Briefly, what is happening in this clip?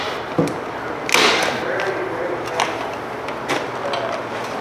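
Staple gun firing staples through a vapor-barrier sheet into the wall studs: about six sharp, loud shots at uneven intervals, with fainter ticks and handling between them.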